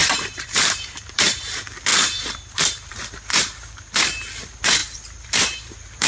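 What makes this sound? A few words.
machete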